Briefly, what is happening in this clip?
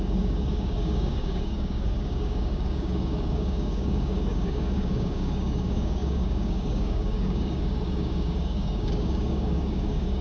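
Agusta AW119 helicopter's Pratt & Whitney PT6B-37A turboshaft and main rotor running steadily at idle on the ground, heard from inside the cockpit as a loud, even rumble with a steady hum.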